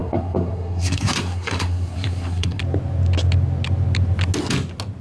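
Sheets of paper rustling and clicking as they are leafed through at a desk, over a steady low hum, with a louder clatter near the end.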